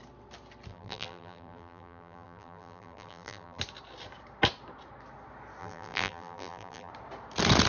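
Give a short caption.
Tarot cards being handled on a desk: scattered light taps and flicks as cards are pulled from the deck and laid down.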